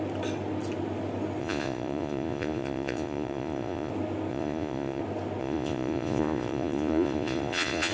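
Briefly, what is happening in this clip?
Eating sounds of chicken adobo and rice eaten by hand: chewing and wet squishing, with a few light clicks against the plate.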